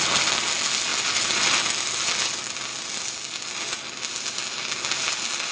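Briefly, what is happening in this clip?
Stick-welding arc of a 6010 electrode running a downhill hot pass on steel pipe.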